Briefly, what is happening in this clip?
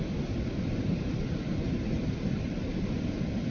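Steady wind noise on the microphone: a low, fluttering rumble with a hiss above it.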